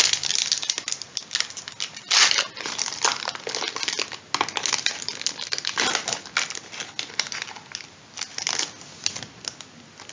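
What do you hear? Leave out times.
Foil Pokémon booster pack wrapper crinkling and being torn open by hand.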